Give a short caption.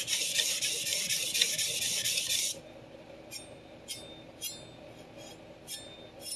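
Chef knife blade stroked back and forth across a wet sharpening whetstone, a steady gritty rasping broken by a few short pauses.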